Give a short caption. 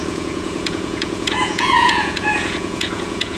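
A steady, low motor hum, like a distant engine running.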